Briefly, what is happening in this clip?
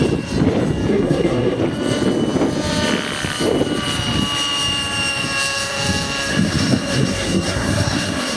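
Align T-REX 600 nitro RC helicopter in flight: its two-stroke glow engine and rotors whining, the pitch sliding up and down as it manoeuvres.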